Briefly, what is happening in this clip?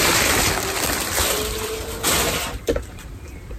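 Tissue paper rustling and crinkling as it is pulled off a wax hand sculpture.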